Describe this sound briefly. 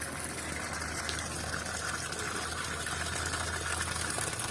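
Steady rush of running water from a garden water feature, growing louder over the stretch.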